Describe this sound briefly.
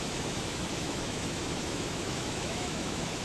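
Waterfall: white water pouring steadily over rocks into a pool, an even rushing noise.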